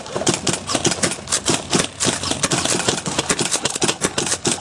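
Airsoft rifles firing in rapid, overlapping bursts: a fast, irregular rattle of shots that keeps on without a break.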